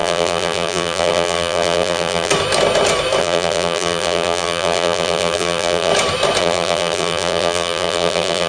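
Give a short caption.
Sharp XE-A102 cash register's built-in receipt printer printing a Z (end-of-day financial) report: a steady, rapid clicking chatter as the paper feeds out.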